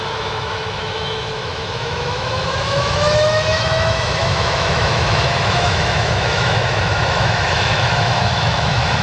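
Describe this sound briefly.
Jet airliner engines.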